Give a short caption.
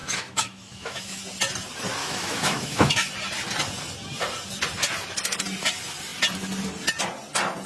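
Electric arc welding on a steel tube frame: the arc crackles and sizzles in irregular spurts, with a steady hum underneath.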